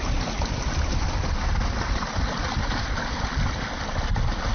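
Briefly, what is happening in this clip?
A brook of running water babbling steadily.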